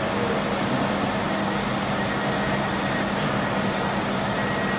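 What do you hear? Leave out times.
Two-head laser fabric-cutting machine running steadily while it cuts printed fabric on its conveyor bed: a constant low hum over an even rushing noise, with a fainter higher tone.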